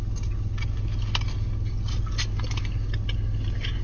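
A person chewing a mouthful of soft taco, with faint scattered wet clicks, over a steady low hum.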